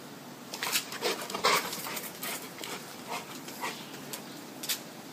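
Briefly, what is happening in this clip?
Rottweiler breathing and making mouth noises with a rubber toy held in its mouth, faint.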